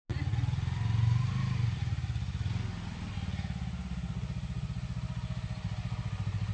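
Motorcycle engine running at low revs with a steady low pulse, a little louder about half a second in, as the bike moves off slowly.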